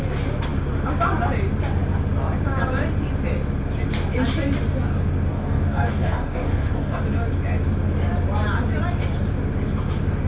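VDL DB300 double-decker bus engine idling with a steady low hum, heard from inside the bus while it stands still, with passengers' voices talking over it.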